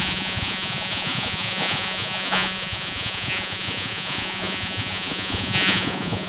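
Storm wind and driving rain, a loud steady rush, with a few short sharp sounds standing out, the strongest about five and a half seconds in.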